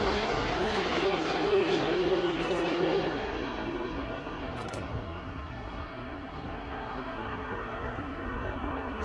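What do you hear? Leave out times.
Boeing 777-300ER's GE90 jet engines running at approach power as the airliner comes in to land. The roar builds.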